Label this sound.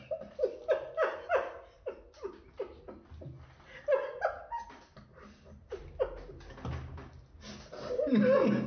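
laughter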